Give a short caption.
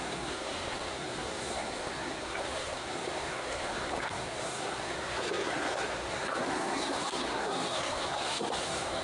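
A shallow stream running steadily.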